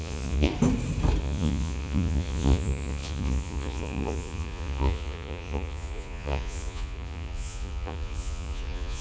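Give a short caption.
ICF passenger coaches rolling slowly along the rails: a steady low rumble with scattered sharp clicks and knocks from the wheels on the track.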